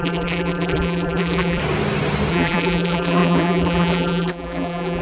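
CNC milling machine running a machining program: a steady machine hum with a higher whine that comes and goes. About four and a half seconds in it cuts abruptly to a quieter, even hiss.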